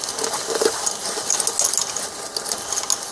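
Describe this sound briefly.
Hand tools and small metal parts clicking and clinking against the sensor's metal housing as it is handled and unscrewed: irregular small clicks and light rattles.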